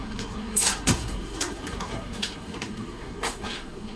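Two sharp clicks about a second in, then a scattering of lighter ticks and knocks, the sound of a door and its fittings being handled, over the steady low hum of the train carriage.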